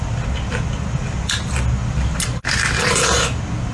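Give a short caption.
Biting into a ripe peach and chewing.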